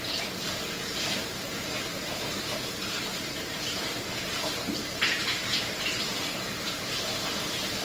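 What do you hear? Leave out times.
Tap water running into a sink while hands are washed, heard from another room.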